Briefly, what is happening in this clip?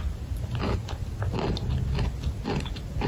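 Chewing a mouthful of clay porridge mixed with chalk.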